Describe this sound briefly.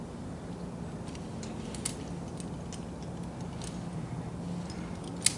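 Scattered light metallic clicks and clinks of climbing gear on a climber's harness as he moves up a rock face.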